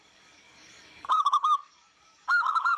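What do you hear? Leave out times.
Zebra dove (perkutut) cooing.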